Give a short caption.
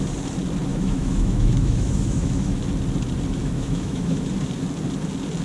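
Cabin noise of a DongFeng Forthing T5 EVO with its 1.5-litre turbo petrol engine, driving at city speed on a wet road: a steady low rumble of engine and tyres that swells and eases a few times as it drives on.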